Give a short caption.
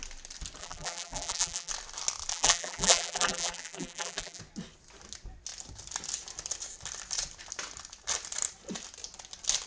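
Plastic cellophane wrapper of a 2020 Panini Prizm football card cello pack crinkling and tearing as it is handled and opened.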